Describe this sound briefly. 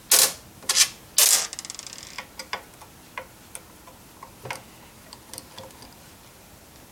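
Sparse metallic clicks and knocks from a hand tool working on the shaft of a Harley WLA 45ci transmission.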